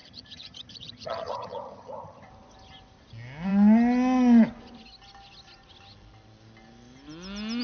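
A cow mooing twice, each call about a second long, rising and then held. Small birds chirp around it.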